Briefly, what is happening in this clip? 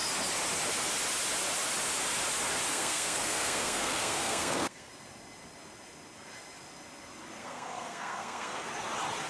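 Carrier-based fighter jet's engines, loud and rushing with a high whine, during a carrier landing.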